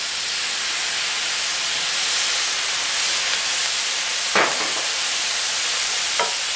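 Red wine hitting a hot flat-top griddle of sliced deer heart and onions, hissing and sizzling loudly as it boils off into steam. Two short knocks come about four and six seconds in.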